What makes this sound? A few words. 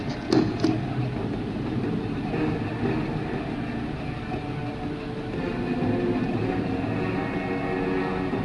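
creature call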